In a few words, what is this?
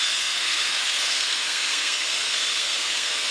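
steam locomotive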